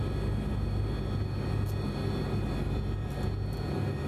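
Agusta A109S Grand helicopter's twin turboshaft engines and rotor running on the ground, heard from inside the cockpit: a steady turbine whine made of several high tones over a pulsing low rotor throb.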